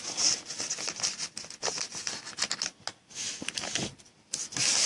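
Foil trading-card pack wrapper crinkling and tearing as it is pulled open by hand: a run of irregular sharp crackles with short pauses, and a denser rustle near the end.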